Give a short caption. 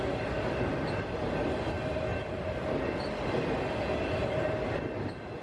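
Freight train of enclosed autorack cars rolling past: a steady, loud rumble of steel wheels on the rails.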